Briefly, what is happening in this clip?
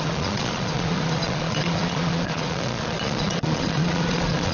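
Metal spoon stirring a dry powder mix in a glass bowl: faint scrapes and scattered light clinks of the spoon against the glass, over a low steady hum.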